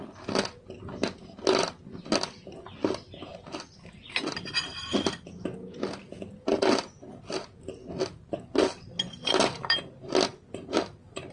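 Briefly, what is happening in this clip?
Close-up chewing of crunchy baked clay chunks.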